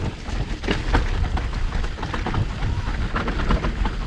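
Electric mountain bike rattling and clattering at speed over a rough dirt trail: dense, irregular knocks from the chain, suspension and tyres hitting rocks and ruts. Wind buffets the handlebar camera's microphone, giving a constant low rumble.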